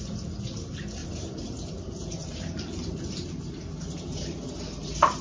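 Kitchen sink tap running, water splashing steadily, with one short, sharp clink near the end.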